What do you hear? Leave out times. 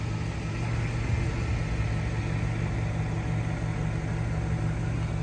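Ford 6.2-litre gasoline V8 of a 2014 F-350 idling steadily, heard from under the truck by the exhaust; very quiet running, the sign of a healthy engine.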